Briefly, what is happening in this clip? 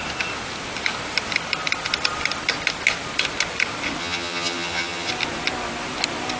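A socket ratchet clicking in short, irregular runs while it works bolts in the engine bay, with scattered sharp metal tool clicks.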